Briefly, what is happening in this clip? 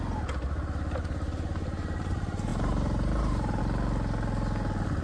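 Bajaj Platina motorcycle's single-cylinder engine running while the bike is ridden, the engine note wavering up and down with the throttle.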